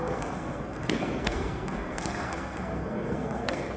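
Table tennis ball clicking off bats and table in a rally: about six sharp knocks, irregularly spaced from half a second to a second and a half apart.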